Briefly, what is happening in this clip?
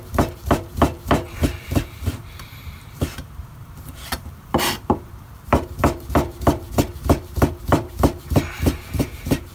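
Kitchen knife slicing red Japanese wieners on a plastic cutting board.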